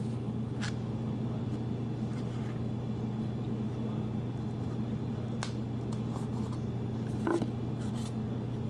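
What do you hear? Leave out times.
A steady low hum throughout, with a few light clicks and taps from hands handling a trading-card box and its cards.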